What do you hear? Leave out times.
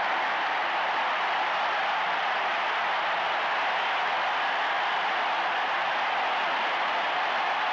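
Large stadium crowd cheering, a loud, steady wall of noise that does not let up.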